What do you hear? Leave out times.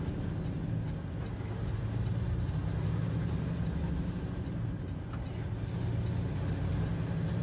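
Truck engine running while driving, with steady road noise.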